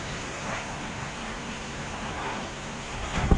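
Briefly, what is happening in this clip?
Heavy rain pouring steadily in a strong windstorm, with wind thrashing the trees. Occasional short low thumps of wind buffeting the microphone.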